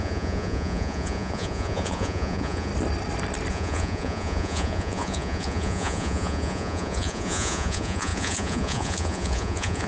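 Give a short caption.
Close-up chewing and biting of luchi, puffed fried bread soaked in curry: irregular short mouth clicks scattered throughout, over a steady low hum.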